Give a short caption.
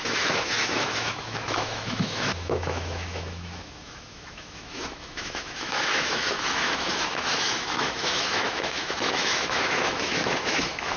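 Rustling, creaking and light knocks of a heavy Haix leather boot being pulled on and its laces drawn through the eyelets and tightened.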